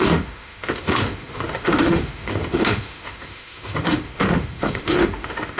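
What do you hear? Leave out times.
Pony licking and nosing an Uncle Jimmy's hanging lick on a rope, knocking it against the wooden stall boards: an irregular series of knocks and scrapes, with licking in between.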